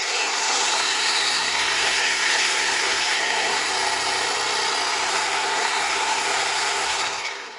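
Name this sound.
RC car motor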